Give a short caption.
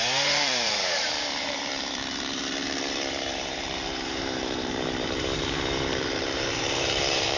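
Chainsaw in an Alaska mill running at high speed under load, ripping lengthwise through a black walnut log.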